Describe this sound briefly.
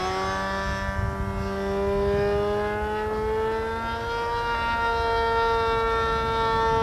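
Engine of a Phoenix Edge 540 RC aerobatic model plane with a can muffler, flying.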